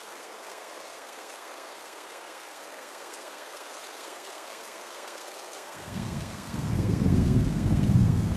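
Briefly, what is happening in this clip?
Heavy rain falling as a steady, even hiss.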